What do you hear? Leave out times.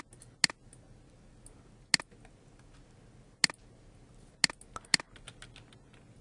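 Computer mouse clicking.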